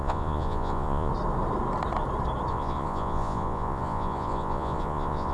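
Steady road and engine noise heard inside a car's cabin as the car picks up speed.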